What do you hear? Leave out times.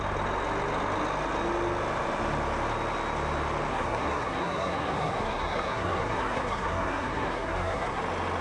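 Volvo FH truck's diesel engine running at low speed while the truck manoeuvres, a steady heavy engine rumble.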